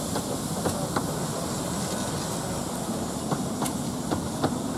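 Coaches of a 15-inch-gauge miniature railway rolling slowly past: a steady low rumble from the wheels and bogies, broken by a scatter of sharp clicks as wheels cross rail joints.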